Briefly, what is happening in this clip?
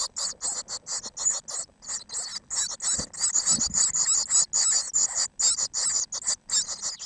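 Great tit nestlings begging inside the nest box.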